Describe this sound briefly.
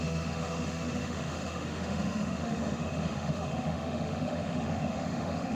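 Diesel engines of a Hyundai 220LC-7 crawler excavator and a tipper truck running steadily together while the excavator loads the truck.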